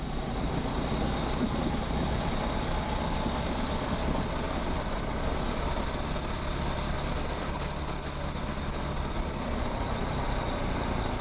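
A 9 hp kart's engine running at steady revs, heard close up from on board, with a steady rush of noise under it.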